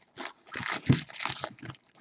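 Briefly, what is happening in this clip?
Foil trading-card pack wrappers and cards crinkling and rustling in gloved hands, in irregular bursts with short pauses.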